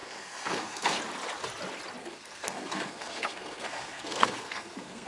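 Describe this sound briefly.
Water trickling and lapping, with small irregular splashes and crackles.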